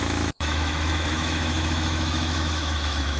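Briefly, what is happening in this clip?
Diesel engine of a truck-mounted borewell drilling rig running steadily with a deep hum.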